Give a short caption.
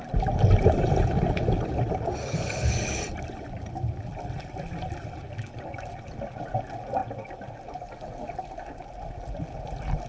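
Scuba regulator breathing heard underwater.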